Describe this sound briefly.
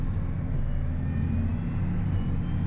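Large farm tractor's diesel engine running steadily, heard from inside the cab as the tractor drives slowly.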